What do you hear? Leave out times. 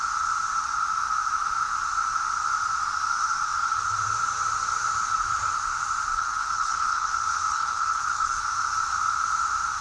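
A dense chorus of 17-year periodical cicadas singing in one steady, loud, unbroken drone: a strong high hum with a fainter, higher hiss above it, almost like a UFO.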